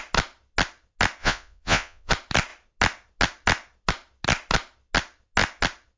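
A rhythmic run of sharp clap-like clicks, about three to four a second and often in quick pairs, that stops about six seconds in.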